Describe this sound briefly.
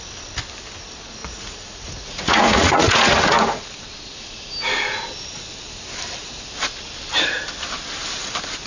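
Dry dead bamboo and leaf litter cracking, snapping and crunching as the stalks are broken and pulled about.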